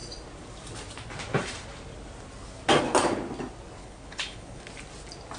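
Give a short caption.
A few light knocks and clatters of objects handled on a workbench.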